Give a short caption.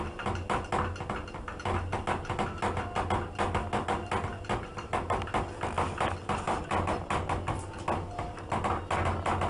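A cat's paws tapping and scratching at the steel drum of a front-loading washing machine: a fast, irregular run of light clicks.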